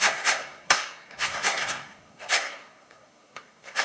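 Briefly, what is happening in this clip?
Whole lemons rasped against a flat metal hand grater to take off the zest.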